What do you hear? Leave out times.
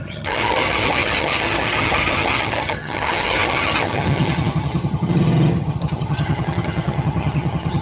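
Motor scooter engine.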